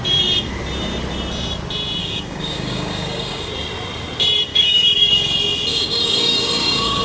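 Small motorcycles riding past with their engines running, under repeated horn honks, short ones at first and then held longer through the second half.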